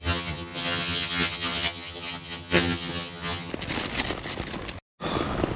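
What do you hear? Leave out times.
Wood fire crackling and popping in a steel fire stand, with rain pattering on the tarp overhead.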